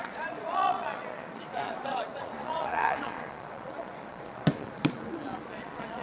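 Players shouting and calling on a training pitch, then two sharp kicks of a football in quick succession about two-thirds of the way through.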